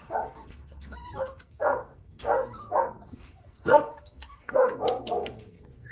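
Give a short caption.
Puppies about six weeks old yapping in quick runs of short, high barks.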